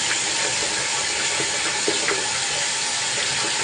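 Warm tap water running into a bathroom wash basin while hands rub and rinse a wet cloth diaper insert under the stream, giving a steady hiss with small splashes and squelches.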